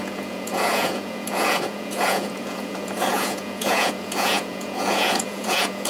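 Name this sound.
knife sharpening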